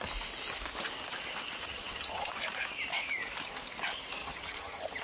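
Insects calling in one steady, high-pitched drone, with scattered light clicks and rustles from a person moving about and handling a woven basket.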